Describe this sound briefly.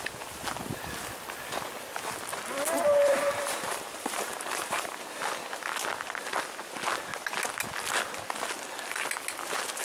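Footsteps crunching on a gravel track.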